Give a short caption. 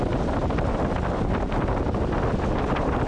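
1957 Cadillac boat's engine running steadily under way, with heavy wind buffeting on the microphone and water rushing past.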